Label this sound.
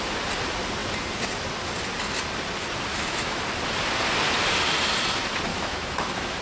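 knife carving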